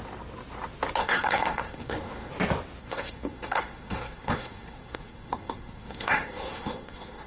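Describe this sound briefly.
Scattered small metal clicks and taps, a few louder than the rest, as a screwdriver takes out the screws and clamp of an electric motor's wiring terminal box and the loose parts are set down on cardboard.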